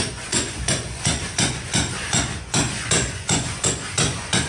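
A steady series of about thirteen sharp knocks, roughly three a second, each ringing briefly: rhythmic striking during ceiling-board installation.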